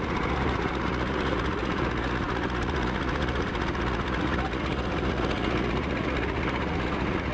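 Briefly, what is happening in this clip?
A rice thresher running under load, belt-driven by a small red single-cylinder diesel engine that runs steadily while rice stalks are fed into the threshing drum. The engine's steady low tone and the noise of the drum stay even throughout.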